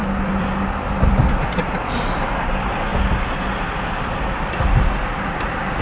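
Road and engine noise heard inside a moving car: a steady hum and tyre rush, with two brief low thumps about a second in and about four and a half seconds in.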